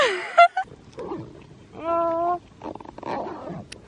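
Short wordless voice sounds: a loud cooing call that rises and falls in pitch at the start, a softer one about a second in, and a held higher note at about two seconds, the kind of noises made over a cute animal.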